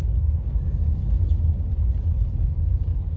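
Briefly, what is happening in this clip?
Steady low rumble of a car driving, heard from inside the cabin: engine and road noise.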